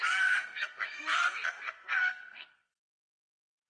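A bird giving a series of short pitched calls, four or five in quick succession, that cut off abruptly about two and a half seconds in.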